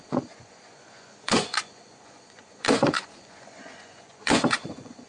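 Manual hand-squeeze staple gun firing three times, driving staples through a stretched bed pad into a wooden frame: three sharp snaps about a second and a half apart, each followed by a lighter click.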